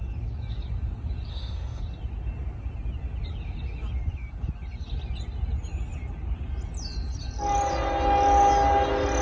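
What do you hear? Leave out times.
Birds chirping over a low rumble.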